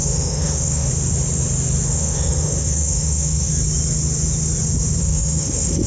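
Steady high-pitched insect chorus shrilling, over a low uneven rumble. About five and a half seconds in, a burst of louder irregular rustling and crackling starts.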